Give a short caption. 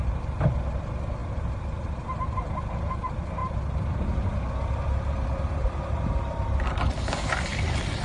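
A car's engine runs with a low rumble.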